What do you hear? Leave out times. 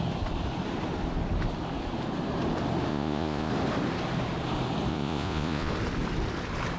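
Ocean surf breaking and washing up over sand around the feet, with wind buffeting the microphone.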